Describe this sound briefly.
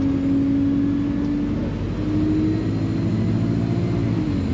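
Alexander Dennis Enviro200 single-deck bus heard from inside the saloon: its diesel engine and Voith automatic gearbox pulling, the engine note dropping and rising several times as the bus changes speed.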